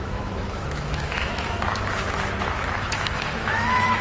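Arena crowd applauding a finished figure skating programme, the clapping swelling from about a second in. A brief rising pitched tone sounds near the end.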